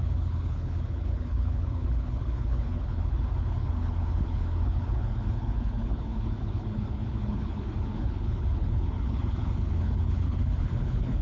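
Steady low rumble of outdoor background noise, a little louder near the end.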